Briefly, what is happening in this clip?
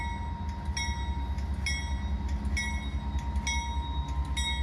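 BNSF diesel freight locomotive hauling a grain train, its deep engine and rail rumble growing steadily louder as it approaches and draws alongside.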